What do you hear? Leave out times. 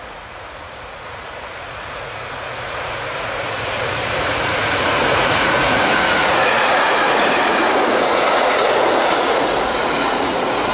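A container freight train hauled by an NMBS class 28 electric locomotive passes through at speed.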